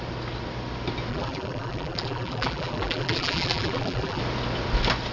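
Paper towel crinkling and light handling clicks as deep-fried battered balls are moved onto a ceramic plate, with one sharper knock about four and a half seconds in, over a steady low hum.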